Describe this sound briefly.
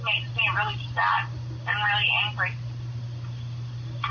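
A person talking in short phrases with the thin, narrow sound of a telephone line, over a steady low hum.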